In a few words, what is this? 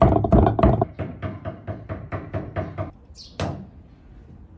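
knife chopping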